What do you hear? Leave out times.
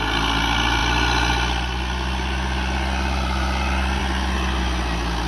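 Fiat 640 DT tractor's diesel engine running steadily under load, pulling a reversible plough through the soil.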